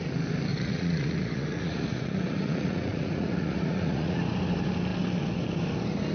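Quarter midget race cars' small single-cylinder engines running in a steady drone as the field circles at caution pace under the yellow flag.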